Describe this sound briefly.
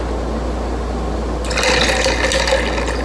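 Small sachets of michelada mix being torn open and squeezed into a tall glass.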